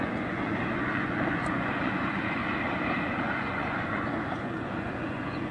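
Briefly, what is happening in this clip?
TE33AC diesel locomotive engines running hard as they haul a long grain train up a steep grade, a steady drone with a low hum that slowly fades as the train pulls away.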